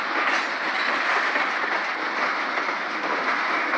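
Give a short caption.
Covered hopper cars of a freight train rolling past on steel wheels, a steady rolling noise dotted with many short clicks from the wheels on the rails.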